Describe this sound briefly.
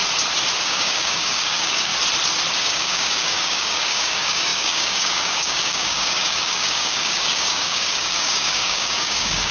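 Steady rain falling, an even hiss.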